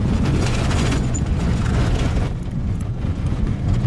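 Road noise inside a pickup truck's cab on a rough dirt road: a heavy low rumble with jolts and rattles, easing slightly after about two and a half seconds.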